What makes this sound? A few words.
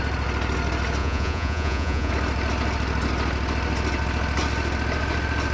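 sawmill engine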